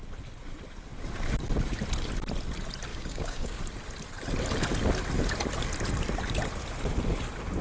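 Wind buffeting the microphone over water rushing and splashing against the hull and outrigger floats of a Hobie Adventure Island sailing kayak running through choppy water. The splashing picks up about a second in and grows heavier past the middle.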